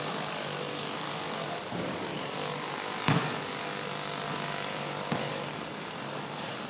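A steady engine drone from a vehicle off the court, fading in the last couple of seconds. A basketball hits hard about two and a half seconds in, the loudest sound, and makes a lighter impact about two seconds later.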